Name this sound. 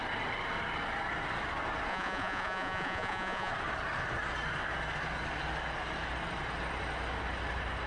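truck engine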